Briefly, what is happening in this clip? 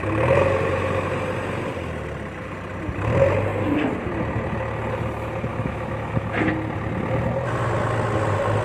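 Remote-control toy backhoe loader running, with a steady engine-like hum and brief louder swells as the loader arm moves and lifts its bucket of soil.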